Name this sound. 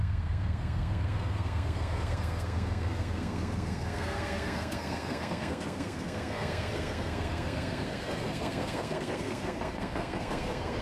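freight train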